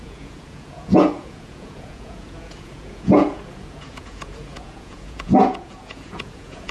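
German Shepherd barking three times, single barks about two seconds apart.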